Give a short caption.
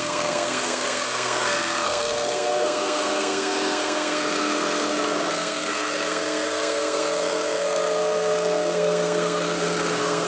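Corded electric jigsaw running and cutting through a plywood panel: a steady motor whine with the rasp of the reciprocating blade.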